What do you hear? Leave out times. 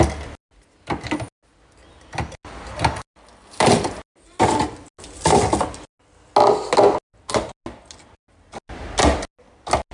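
Snack packets, small plastic yogurt-drink bottles and sealed fruit cups being set down one by one into clear acrylic organizer bins.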